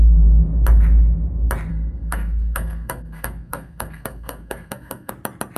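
Table tennis ball bouncing on a hard surface, the sharp clicks coming ever faster and softer as it settles. A low rumble fades out underneath during the first few seconds.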